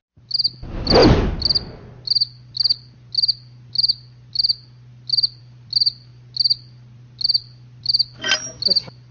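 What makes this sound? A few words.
cricket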